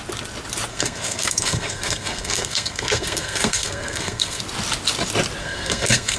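Small craft knife cutting and prying through heat-hardened white foam rock pieces: irregular small crackles and clicks, with a cluster of louder ones about three seconds in and another near the end.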